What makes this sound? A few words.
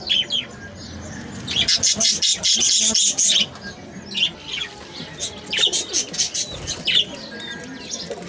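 budgerigar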